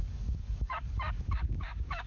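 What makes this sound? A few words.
turkey call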